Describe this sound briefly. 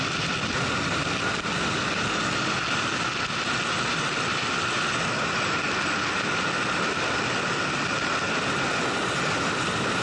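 Motorcycle engine running at highway speed under steady wind rush on the onboard camera's microphone.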